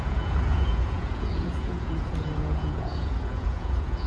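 Low, steady outdoor rumble, with faint voices talking in the background.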